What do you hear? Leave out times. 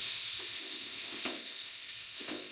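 Sliced onion sizzling in hot oil in a wok, with a metal spatula scraping and tapping against the pan as it is stirred.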